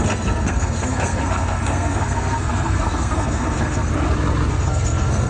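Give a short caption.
Diesel engine of heavy construction machinery running steadily.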